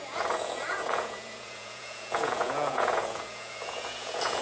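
Electric hand mixer running steadily in a glass bowl of creamy mixture as liquid is poured in, its whir swelling louder three times.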